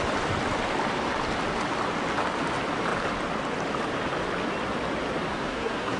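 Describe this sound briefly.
A steady, even rushing noise.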